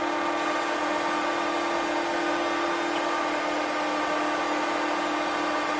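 Steady whir and hum of a powered-on Quantel HAL Express video compositing system as it boots.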